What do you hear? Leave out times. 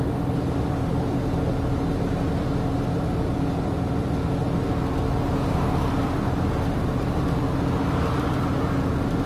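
Volvo B7TL double-decker bus's diesel engine running at a steady pitch under road noise, heard from inside the lower saloon.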